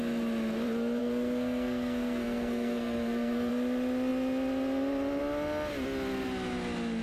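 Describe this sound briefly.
Sport bike engine at high revs, its pitch rising and falling in long sweeps as the throttle opens and closes, with a few sharp drops in pitch.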